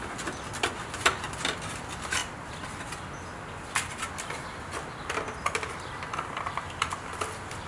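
Irregular light clicks and taps of hard plastic center console parts being handled and pulled apart, spaced about a second or less apart.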